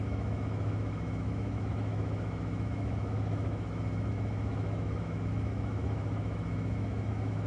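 Whirlpool Cabrio top-load washing machine in its high-speed spin: a steady, even purring hum from the motor and spinning drum, with no banging or knocking. This is the sign of a balanced drum on repaired suspension rods.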